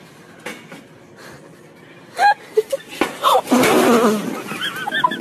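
A wire bin of rubber playground balls tips over about halfway through, with a few sharp clattering knocks as the balls spill out, then voices exclaiming and laughing.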